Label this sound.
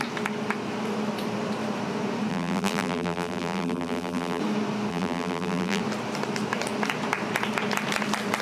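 applause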